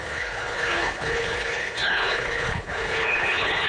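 A woman laughing and making straining sounds, over a steady hum.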